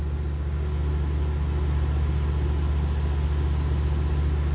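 Steady low droning hum of running machinery, even and unbroken, with no clicks or other events.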